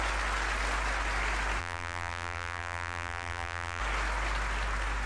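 Theatre audience applauding steadily after the band's number ends, fading slightly toward the end.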